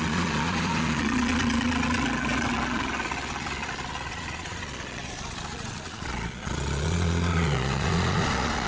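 Massey Ferguson 9500 tractor's diesel engine running, stepping up in revs about a second in, then settling lower. Near the end a tractor engine revs up with a rising pitch and drops off.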